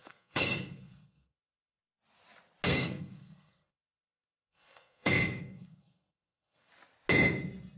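Hammer blows on a steel punch held against a steel cleaver blade's tang, which lies on a steel block. There are four sharp metallic strikes about two seconds apart, each ringing briefly.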